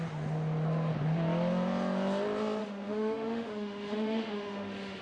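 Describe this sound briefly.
Opel Kadett C's engine revving hard through a cone slalom, its pitch climbing and dropping again and again with throttle lifts and gear changes.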